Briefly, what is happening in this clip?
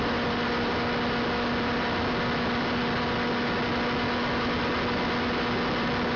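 Motorcycle engine running at a steady cruising speed, its hum holding one even pitch throughout, under constant wind and road noise.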